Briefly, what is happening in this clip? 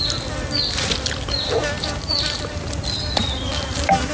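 Forest insects.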